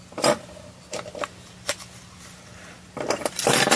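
Plastic Lego train motor bogie and its metal wheels being handled and fitted together: a sharp click about half a second in, a few small clicks, then a louder rattling clatter near the end.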